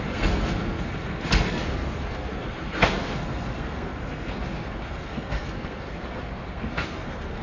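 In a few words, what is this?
train wagons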